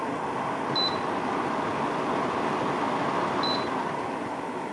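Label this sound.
air purifier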